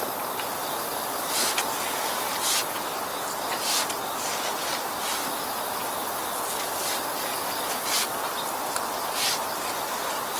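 A hand hoe scraping and dragging soil in short strokes, about one every second or so, hilling earth up onto a row of garlic chives. Underneath is a steady outdoor background with insects.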